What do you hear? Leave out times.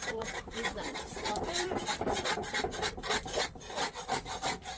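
Rapid, irregular scraping strokes.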